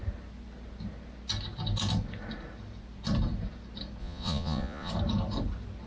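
Follow-focus motor bracket and its thumb screw being handled and tightened onto the gimbal: a scattering of sharp clicks and light knocks, the loudest a little past halfway.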